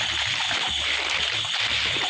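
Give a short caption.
Footsteps and the rustle and crackle of leaves and branches brushing past as someone walks quickly through dense rainforest undergrowth, over a steady high insect hum.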